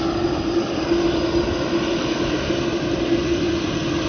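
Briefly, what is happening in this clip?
Boeing 787-8 Dreamliner's Rolls-Royce Trent 1000 turbofan engines running at low thrust as the airliner taxis along the runway: a steady engine hum with an even droning tone and a faint high whine, neither rising nor falling.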